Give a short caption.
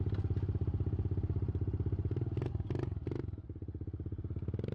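Small dirt bike engine idling steadily.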